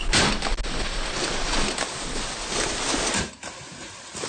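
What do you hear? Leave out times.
A truckload of mullet sliding and tumbling out of a tipped truck bed into a wet holding pen: a steady wet rushing hiss full of small slaps and flaps of fish.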